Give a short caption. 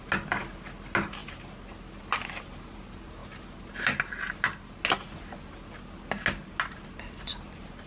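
Food being packed into a lunchbox by hand: scattered sharp clicks and snips of kitchen scissors cutting breaded fried pieces held in metal tongs, and a metal spoon tapping and scraping as cooked rice is spread into the box.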